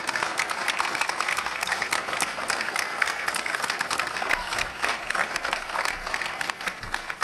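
Audience applauding: many hands clapping together, thinning out and fading near the end.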